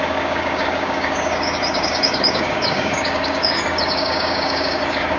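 Narrowboat engine running steadily at cruising speed, a constant low hum. Over it a small songbird sings a fast run of repeated high notes, starting about a second in and ending shortly before the end.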